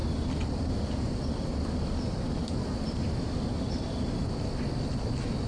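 Insects trilling in one steady, high, even tone over a low, constant rumble, with a few faint clicks.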